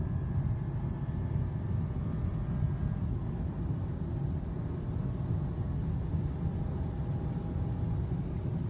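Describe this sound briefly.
2015 Volkswagen Passat Sport accelerating hard from a standstill to about 100 mph, heard from inside the cabin.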